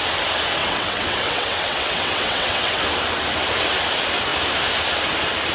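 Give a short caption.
High-pressure water jet from a pressure-washer wand blasting an exposed-aggregate concrete surface: a steady, loud hiss.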